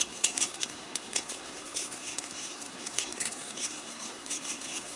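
Salt-free garlic and herb seasoning being shaken from its shaker over sliced conch in a steel bowl: a faint, irregular patter of small ticks.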